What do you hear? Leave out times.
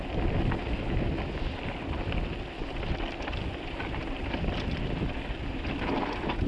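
Wind buffeting an action camera's microphone on a mountain bike rolling fast down a dry dirt trail. The tyres rumble over the dirt, and there are a few short clicks and rattles from the bike.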